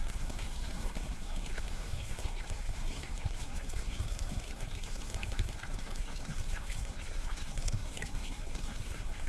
Percy Warner Park, Nashville, Tennessee, USA - Streamlet Percy Warner Park
Recording of streamlet in woods cascading down hillside
Tennessee, United States, 15 March 2022